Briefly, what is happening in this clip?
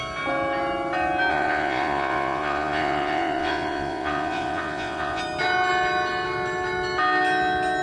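Carillon bells ringing out a tune from a bell tower: a steady run of struck notes, often several bells sounding together as chords, each ringing on and overlapping the next.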